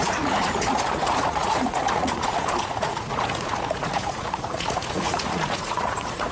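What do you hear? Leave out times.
Horse hooves clip-clopping in a steady run of irregular knocks.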